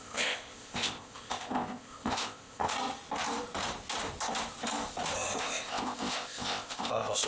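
Footsteps coming down wooden stairs, heavy knocking steps about twice a second, with an indistinct voice talking over them.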